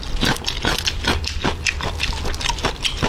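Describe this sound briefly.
Close-up chewing and biting of raw-marinated black tiger prawns: wet chewing with crunching and crackling, a dense run of small clicks throughout.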